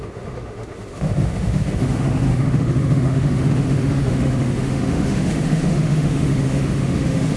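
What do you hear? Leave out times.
Speedboat engine running steadily under way.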